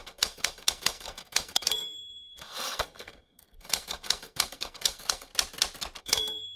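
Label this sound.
typewriter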